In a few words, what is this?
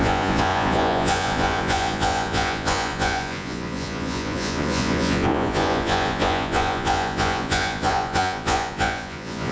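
power hammer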